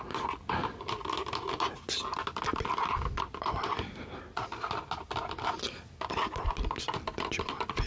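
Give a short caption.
Speed tapping with the fingertips close to the microphone: a fast, dense patter of taps that stops briefly several times.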